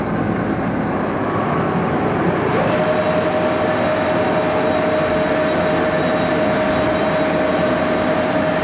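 Axelson engine lathe running at about 628 RPM, with steady mechanical noise from the spindle and gearing. Just under three seconds in, a whine rises in pitch and then holds steady.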